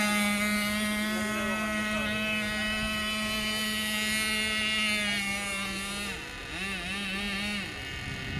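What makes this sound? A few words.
RC boat engine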